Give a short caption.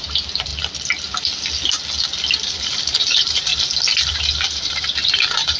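Sliced onions frying in hot mustard oil in a kadai: a continuous sizzle of fine crackles and spits.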